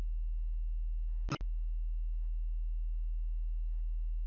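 Steady 40 Hz sine-wave test tone, very low and pure, for checking speaker bass response. About one and a half seconds in, a sharp click with a momentary dropout breaks it.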